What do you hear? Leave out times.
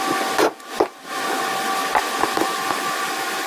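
Pneumatic wrench running with a steady hiss and whine, backing out bolts on a small outboard powerhead.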